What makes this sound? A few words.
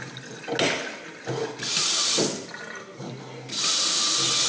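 faucet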